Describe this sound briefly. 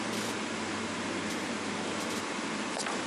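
Airliner cabin noise inside a Boeing 777-300ER on the ground before takeoff: a steady rush of ventilation air and engine hum.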